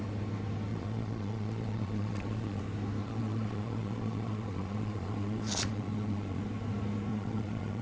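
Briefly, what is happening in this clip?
A steady low mechanical hum that does not change.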